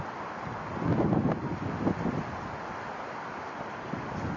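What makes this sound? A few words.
wind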